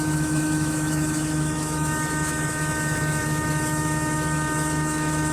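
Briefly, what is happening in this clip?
Electric stainless-steel grain grinding mill running steadily while grain poured into its hopper is ground, a constant motor hum with a high hiss over it.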